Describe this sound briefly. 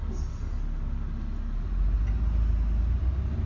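Engine and road rumble of a moving vehicle, heard from on board.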